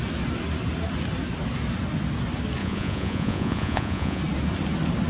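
Wind buffeting the microphone: a steady, low, rumbling noise, with a brief click about three and a half seconds in.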